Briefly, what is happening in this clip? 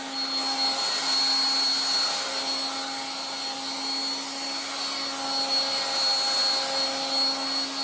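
1960s Dateline DLMD hairdryer running: a steady motor hum and a thin high whine over the rush of blown air, wavering slightly in loudness as it is moved over the hair.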